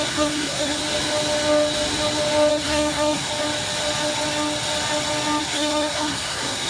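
CNC router spindle carving a wooden panel, a steady high hiss of the cutter in the wood, with a low hum that comes and goes about once a second.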